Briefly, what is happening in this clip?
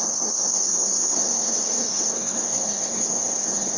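A steady, high-pitched chorus of buzzing insects, unbroken throughout.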